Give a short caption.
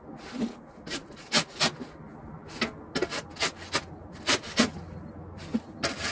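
Metal snow shovel scraping across packed snow and scooping it up, in repeated short rasping strokes that come in quick clusters of two to four.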